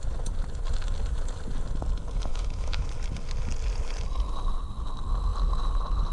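Bicycle riding fast over a rough dirt and stone path: wind rushing over the microphone, tyre rumble and rattling knocks over the bumps. A steady whine joins about halfway through.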